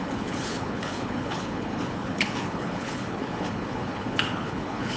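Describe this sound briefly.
Eating by hand: fingers mixing rice on a plate and chewing, with four short sharp clicks.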